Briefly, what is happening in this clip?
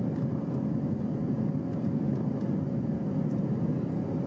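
Steady cabin noise of an Airbus A320 in its climb, heard from a window seat over the wing: the engines' and airflow's even rumble with a faint steady hum.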